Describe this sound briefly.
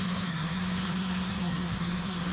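Triumph Stag's 3.0-litre V8 cold-starting.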